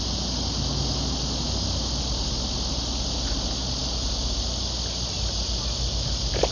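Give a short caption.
A steady chorus of insects, an unbroken high-pitched trill, over a low steady rumble.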